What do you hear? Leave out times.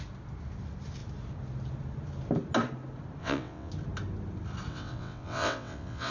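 Knocks and scraping as a 12 V hydraulic power unit with a plastic reservoir is set on and pushed into place on a trailer's metal frame.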